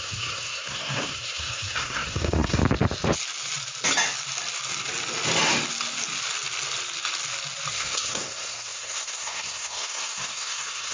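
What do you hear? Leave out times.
Food sizzling in an open aluminium pressure cooker on a gas stove, with a metal spoon scraping and clinking against the pot now and then as meat and rice are stirred.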